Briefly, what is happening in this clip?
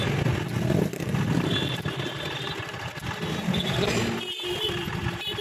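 Road traffic with a motorcycle engine running close by, a continuous uneven rumble.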